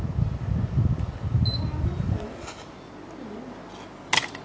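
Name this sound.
air conditioner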